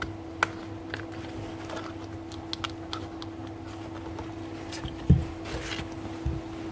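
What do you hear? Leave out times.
Light scattered clicks and taps of plastic parts and wire connectors as the opened Makita cordless drill housing and its switch wiring are handled.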